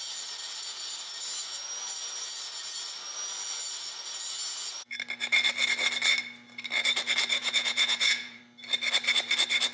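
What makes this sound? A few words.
angle grinder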